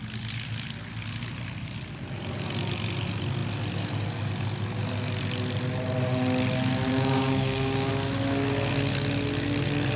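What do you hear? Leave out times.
Rolls-Royce Merlin V12 piston engines of taxiing Supermarine Spitfires.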